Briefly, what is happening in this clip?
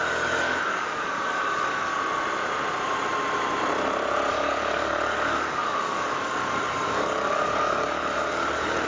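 Motor scooter running along the road.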